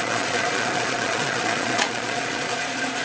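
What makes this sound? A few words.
electric motor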